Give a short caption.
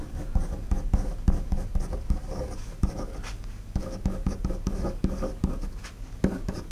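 Pencil writing on paper: quick scratchy strokes in runs, broken by short pauses between words.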